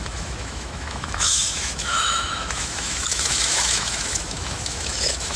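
A person sipping and slurping a hot drink from a steaming metal mug, in several short noisy sips.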